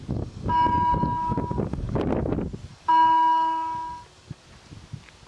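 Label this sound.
crossing bell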